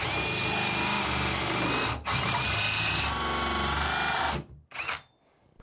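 Cordless drill turning a dull 2 1/8-inch hole saw through a steel door skin: a steady grinding whir with a thin whine. It drops out briefly about two seconds in, stops about four and a half seconds in, and gives one short burst just after.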